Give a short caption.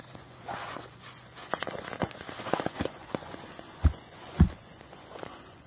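Burning grass and saltpeter-and-sugar residue crackling irregularly.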